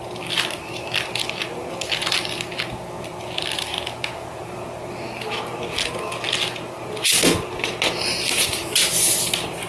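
Paper pages of a thick paperback textbook rustling and flapping as they are flipped by hand, in short soft strokes. About seven seconds in comes one louder thump with a rustle as the book is handled, followed by a few more paper rustles.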